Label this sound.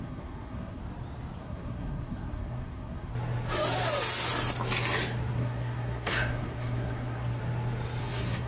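breathing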